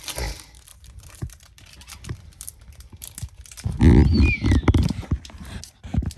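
Crinkling and rustling of a foil Pokémon booster pack wrapper being handled and worked open, with scattered small clicks. About four seconds in there is a louder stretch of bumping handling noise on the phone's microphone.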